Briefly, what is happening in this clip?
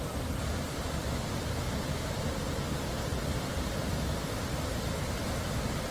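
Mountain stream rushing steadily over rocky cascades and small waterfalls.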